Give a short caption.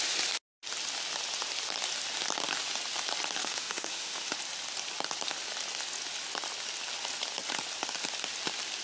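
Steady rain falling on leaves and ground.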